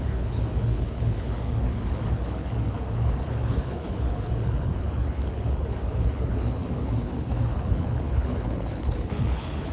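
City street ambience: a steady low rumble of road traffic, with indistinct voices.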